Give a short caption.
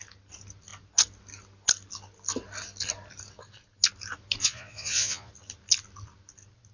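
Close-up chewing and biting of fried chicken, with crunches and wet mouth clicks in irregular bursts and short pauses.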